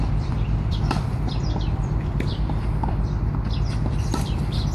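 Tennis ball struck by rackets in a rally: a few sharp pops, the loudest about four seconds in, over a steady low outdoor hum, with birds chirping throughout.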